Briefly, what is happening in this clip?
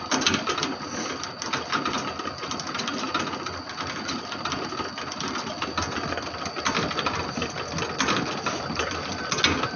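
Motor-driven rotisserie spit turning, its chain and sprocket drive clicking and rattling continuously, with a steady high tone underneath.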